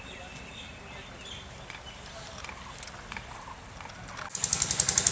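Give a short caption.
A low steady rumble.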